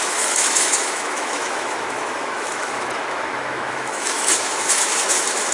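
Light crinkling rustles and ticks as kittens bat at and tussle with a cat wand toy hung with shiny foil streamers, in two spells, near the start and again from about four and a half seconds in, over a steady hiss.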